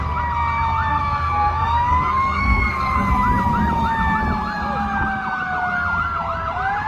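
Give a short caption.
Several fire trucks sounding their sirens together.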